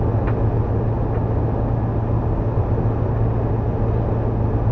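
Steady road and engine drone inside the cab of a motorhome cruising at highway speed, with a constant low hum.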